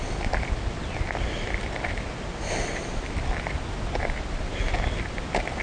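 Footsteps crunching on a gravel track at an unhurried walking pace, each step a short sharp crunch, over a low steady rumble of wind on the microphone.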